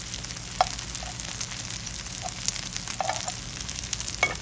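Japchae glass noodles and pork belly sizzling in pork fat on a hot barbecue griddle, stirred with metal tongs that click against the pan a few times.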